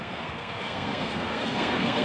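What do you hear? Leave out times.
A vintage Victorian Railways diesel-electric railmotor (DERM) set runs past close by.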